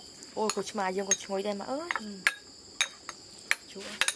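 Utensils clinking against glass dishes at the table: a handful of sharp, separate clinks over the second half. A steady high-pitched cricket drone runs underneath.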